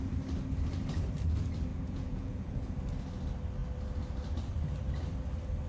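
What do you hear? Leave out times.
Cabin noise aboard a moving 2018 Blue Bird Vision school bus: a steady low drone from the engine and road, with a faint steady hum. Sharp knocks and rattles from the body over bumps come now and then.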